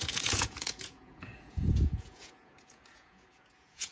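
Foil trading-card pack wrapper crinkling and tearing as it is pulled open, for about a second and a half, then a soft low thump about one and a half seconds in and a faint click near the end.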